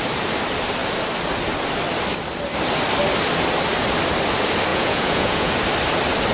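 Steady rush of water driving the water-powered sawmill's wheel, with a brief dip about two seconds in.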